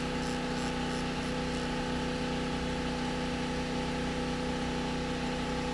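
An engine running steadily nearby, a constant drone. Light ratchet clicks, about three a second, are heard in the first two seconds as a motor-mount nut is turned.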